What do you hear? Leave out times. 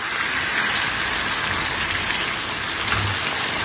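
Raw chicken pieces sizzling and frying in a pan of hot masala whose oil has just separated, a steady hiss with a few soft knocks.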